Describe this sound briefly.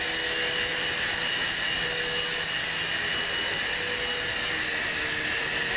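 Miniature indoor RC helicopter's small electric motors and rotors whirring steadily in flight: a high-pitched whine whose pitch shifts slightly now and then as the throttle changes.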